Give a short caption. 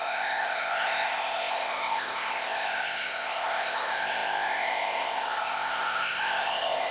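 WEN benchtop thickness planer cutting a board.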